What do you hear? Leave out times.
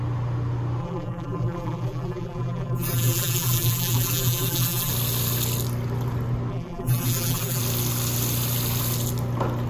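Steady low hum throughout.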